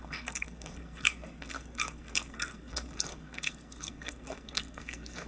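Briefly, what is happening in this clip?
Close-up crunching and chewing of Kyochon Honey Combo, a honey-glazed fried chicken: irregular crackles of the crisp coating, now in quick clusters, now sparser.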